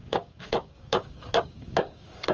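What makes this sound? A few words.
hammer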